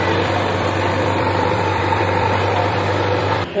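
Diesel engine of a JCB backhoe loader running steadily with a low hum, under a haze of site noise; it cuts off sharply near the end.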